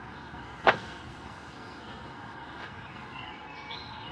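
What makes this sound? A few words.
ambience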